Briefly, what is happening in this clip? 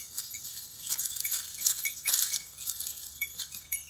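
Goats browsing through dry brush: repeated rustling, crackling and snapping of twigs and leaves as they pull at the shrubs and push through the undergrowth, with faint short high-pitched tones throughout.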